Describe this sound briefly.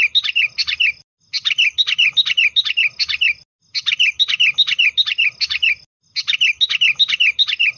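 Sooty-headed bulbul (kutilang) calls played as a bird-trapping lure.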